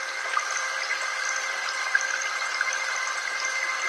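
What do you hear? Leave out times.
Steady flowing water like a stream, with a few faint steady tones running through it.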